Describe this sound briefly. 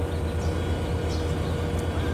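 Outdoor background.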